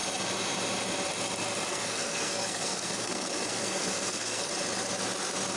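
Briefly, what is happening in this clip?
Robotic wire-fed (MIG) arc welding on steel pipe: a steady hissing, crackling arc noise with no change in level.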